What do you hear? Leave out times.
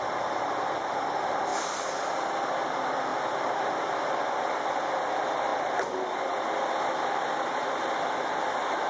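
JR Shikoku 2000 series diesel railcars' engines running steadily as the cars move along the platform.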